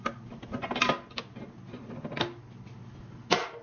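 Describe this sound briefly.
Irregular metallic clicks, taps and clanks of pliers and steel pins being worked at the mounts of a snow plow's hydraulic lift cylinder as it is disconnected, over a steady low hum.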